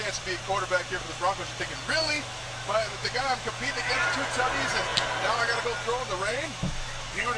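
Men's voices talking continuously at a moderate level, over a steady low hum: commentary from a televised football game.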